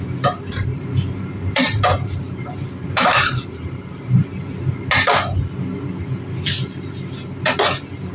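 Light clinks and knocks of a spoon against a stainless steel pot as leafy greens are stirred in: about six short, sharp strikes spaced a second or so apart, over a faint low hum.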